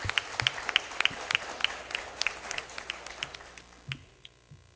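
Audience applauding with scattered, fairly sparse handclaps that die away about three and a half seconds in, followed by a few soft knocks.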